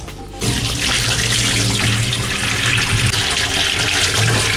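Kitchen tap running into a stainless steel sink, the water splashing over hands being rinsed. The running water starts suddenly about half a second in.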